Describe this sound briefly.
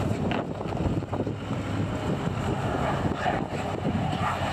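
Kubota SSV75 skid steer loader's four-cylinder diesel engine running steadily, with wind buffeting the microphone.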